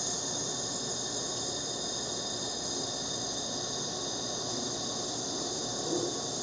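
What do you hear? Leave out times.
Steady hiss of an IPG LightWELD XR handheld laser welder with wire feed running a bead along an aluminum joint, with a few faint ticks along the way.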